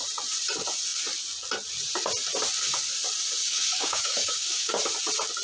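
Onions, curry leaves and ginger-garlic paste sizzling in hot gingelly oil, stirred with a wooden spatula that scrapes and knocks against a stainless steel pot in quick, irregular strokes over a steady sizzle. The paste is being fried until its raw smell cooks off.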